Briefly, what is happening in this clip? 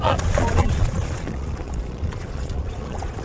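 A boat's engine running low and steady.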